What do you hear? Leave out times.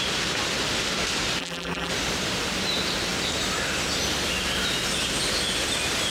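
Steady woodland background noise with faint scattered bird chirps.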